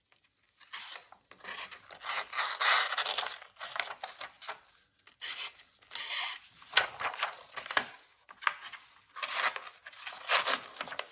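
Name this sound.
knife cutting paper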